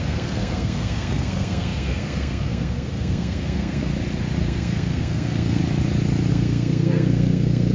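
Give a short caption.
Road traffic of cars and motorcycles passing on a rain-wet road, a steady rumble with tyre hiss.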